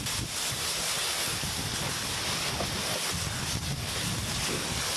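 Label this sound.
water spray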